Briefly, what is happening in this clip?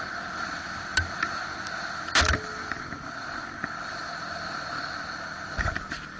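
Kawasaki 450 dirt bike's single-cylinder four-stroke engine heard on board while riding.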